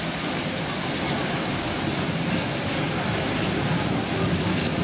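Vintage open-sided electric tram running on its street rails as it approaches, a steady rumble that grows a little louder near the end.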